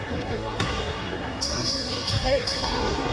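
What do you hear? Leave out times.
Basketball game in a gym: the ball bouncing on the court amid indistinct voices from the crowd and players, with short high sneaker squeaks now and then.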